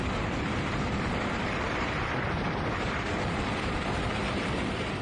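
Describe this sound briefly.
Loud wind rush on the microphone of a moving motorcycle, with the motorcycle's engine running underneath.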